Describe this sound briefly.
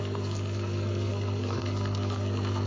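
De'Longhi Autentica bean-to-cup espresso machine dispensing coffee: its pump hums steadily while two streams of coffee pour into a mug.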